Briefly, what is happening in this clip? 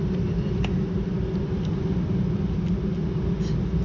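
Steady low rumble, with a few faint clicks.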